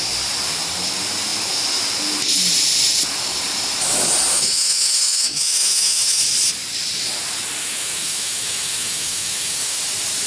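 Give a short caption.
Airbrush spraying paint: a loud, high air hiss that swells and eases.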